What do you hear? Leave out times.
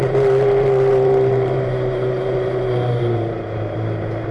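Ford Focus race car's engine heard from inside the cabin, running hard with its note climbing and falling several times as the revs rise and drop. The turbocharger has failed, filling the cabin with smoke.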